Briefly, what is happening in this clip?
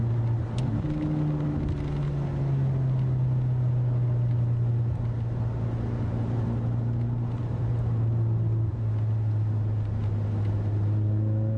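A 2010 Mazda 3 with a Corksport dual aftermarket exhaust, heard from inside the cabin while cruising: a steady low exhaust drone over road noise.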